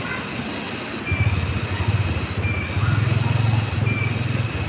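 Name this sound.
insects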